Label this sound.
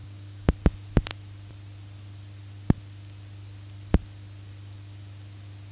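electrical hum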